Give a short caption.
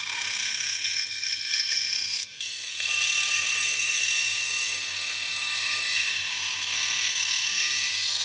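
Band saw running and cutting through wooden board.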